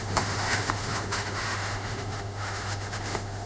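Kitchen roll rustling as it wipes excess PVA glue off a paper page, with a few light taps and handling sounds, over a steady low hum.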